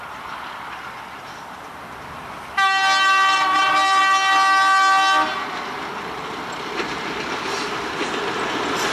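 Vintage Alco diesel locomotive approaching with its engine running, sounding one long horn blast about three seconds in that lasts about two and a half seconds. After the horn the engine grows steadily louder as the train draws near.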